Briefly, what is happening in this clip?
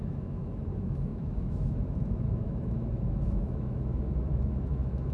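A car's engine and tyre rumble heard from inside the cabin while driving in slow city traffic: a steady low drone with no sharp events.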